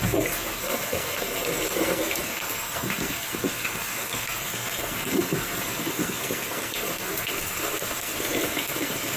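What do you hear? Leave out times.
Wire whisk clicking and scraping against a glass bowl as eggs and grated Parmesan are beaten.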